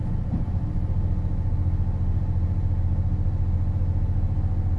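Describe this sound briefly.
KiHa 48 diesel railcar running, with a steady low engine drone.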